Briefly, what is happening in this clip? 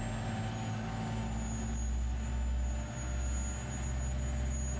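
Asphalt paver's diesel engine running steadily.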